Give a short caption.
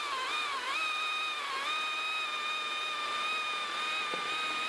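Stihl MSA 161T battery top-handle chainsaw cutting a log: a loud, steady electric whine that dips in pitch now and then as it loads up in the cut.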